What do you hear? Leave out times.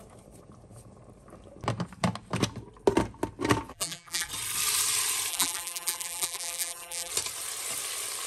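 A metal spoon clicking and scraping against a pot of chicken stew.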